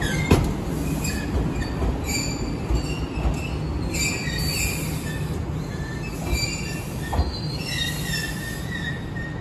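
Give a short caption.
Iyotetsu 610 series electric train rolling slowly over curved track, its wheels squealing against the rails in scattered high-pitched screeches over a low rumble.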